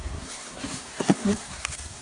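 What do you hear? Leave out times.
Honey bees buzzing around an open hive, a faint wavering hum.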